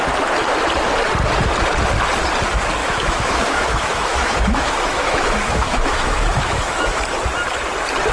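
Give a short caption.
River water flowing past a rock shelf: a steady rushing noise, with a few brief clicks and two short high chirps.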